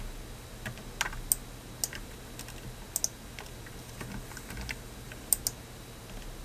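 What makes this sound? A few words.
computer keyboard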